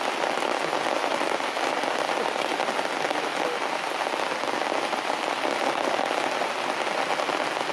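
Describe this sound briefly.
Heavy rain falling steadily on grass and leaves, a dense, even patter of drops.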